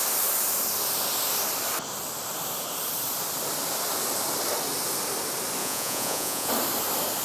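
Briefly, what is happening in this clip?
Pressure washer jet spraying water onto the car, a loud, steady hiss that swells and fades as the spray moves across the surface.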